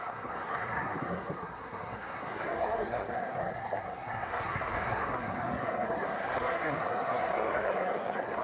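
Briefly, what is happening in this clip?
Dual-carriageway traffic passing close by: tyre roar and engines of cars, vans and heavy military trucks, swelling and easing as each vehicle goes by.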